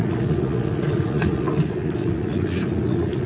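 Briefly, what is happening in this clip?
Plastic spatula stirring diced potato and chicken in a nonstick wok: scattered light clicks and scrapes against the pan.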